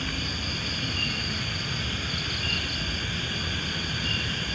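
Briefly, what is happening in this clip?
Night insects chirping.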